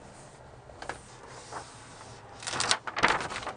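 Paper release liner being peeled off a sheet of Second Skin Damplifier sound-deadening mat as the sheet is pressed up by hand: a few short paper rustles and crinkles, the loudest cluster about two and a half seconds in.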